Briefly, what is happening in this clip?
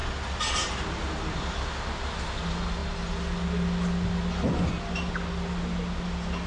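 Steady low mechanical hum with a few light metallic clinks.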